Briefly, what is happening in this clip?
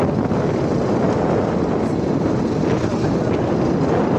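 Steady wind rushing over the microphone of a moving vehicle, mixed with the vehicle's running noise.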